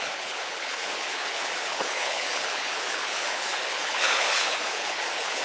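The East Lyn River rushing over boulders: a steady, even hiss of fast-flowing water, swelling briefly a little past four seconds in.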